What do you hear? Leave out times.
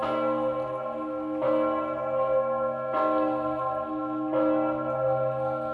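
The Augustin bell, one of the largest church bells in the Czech Republic, swinging and ringing in its tower.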